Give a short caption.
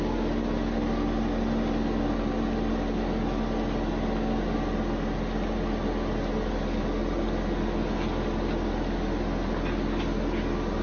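Steady low machine hum.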